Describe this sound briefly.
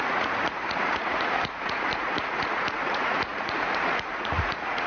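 A roomful of people applauding steadily.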